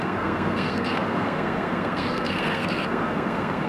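Steady low rumble and hiss of background noise, with faint brief higher sounds twice.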